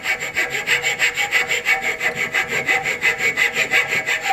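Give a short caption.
A short metal tube ferrule rubbed back and forth on sandpaper in quick scraping strokes, in two spells with pauses and a few light clicks between.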